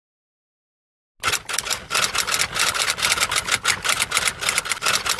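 Silence, then from about a second and a half in a fast, uneven run of sharp key clicks like typing, several clicks a second.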